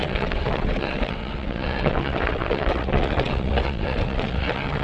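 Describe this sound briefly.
Mountain bike riding down a rough, rocky trail: a steady rumble of tyres over rock.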